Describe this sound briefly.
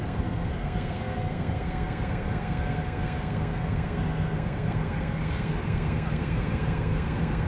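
A car's engine and tyres running steadily on a wet road, heard from inside the cabin: a constant road drone with a low steady hum.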